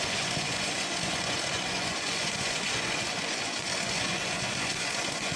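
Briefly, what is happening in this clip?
Flux-core MIG welding arc from a Lincoln Electric Power MIG 210 MP.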